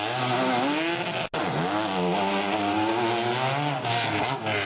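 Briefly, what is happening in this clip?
Off-road rally cars racing past on a dirt stage, their engines revving up and down repeatedly through gear changes.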